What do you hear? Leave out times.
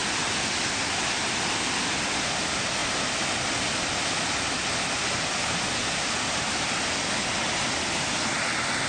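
Chagrin Falls, a waterfall in heavy high-water flow, pouring into the churning river below; a steady rush of falling and rushing water.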